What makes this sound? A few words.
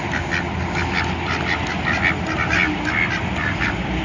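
duck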